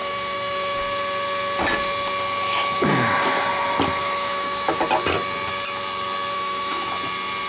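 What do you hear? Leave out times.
Threaded steel pipe nipples being unscrewed from a water heater tank top with a pipe wrench: scattered metal clinks, scrapes and ratcheting thread noise, over a steady mechanical hum.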